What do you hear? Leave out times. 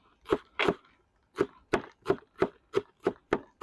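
Broad cleaver-style knife chopping garlic and coriander root on a wooden cutting board.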